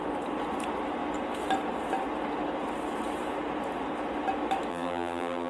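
A few small clicks and clinks from a slice of pizza being handled over a dinner plate: two a little under two seconds in and two more near the end, the last the loudest. Under them runs a steady hiss with a faint hum.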